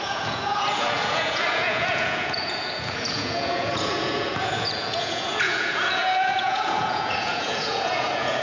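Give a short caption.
Pickup basketball game in a reverberant gym: players' voices call out over a basketball bouncing on a hardwood floor.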